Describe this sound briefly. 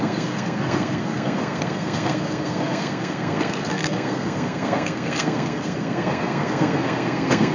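Diesel railcar running along the line, heard from inside the passenger cabin: a steady rumble of engine and wheels on the rails, with occasional sharp clicks.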